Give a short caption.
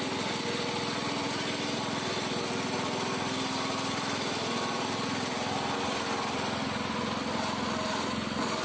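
Grass chopper driven by a small petrol engine, running steadily as it cuts forage grass fed into it.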